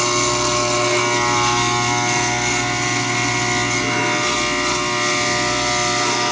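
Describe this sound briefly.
Corded Wahl electric hair clippers running with a steady buzz while they cut off long sideburn hair.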